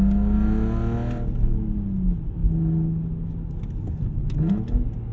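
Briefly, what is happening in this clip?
BMW E46 330xi's 3.0-litre straight-six with eBay headers and a muffler delete, heard loud inside the cabin while driving: the exhaust note climbs in pitch as it pulls, falls away at each gear change or lift, and holds steady between, several times over.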